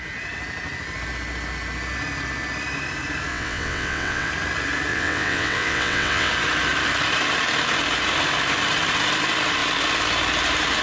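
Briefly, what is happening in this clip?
Kyosho Mini-Z all-wheel-drive RC car run at full throttle on a 3D-printed roller dyno: its small electric motor and drivetrain whine while the street tires spin the plastic rollers. The whirring grows steadily louder through the pass.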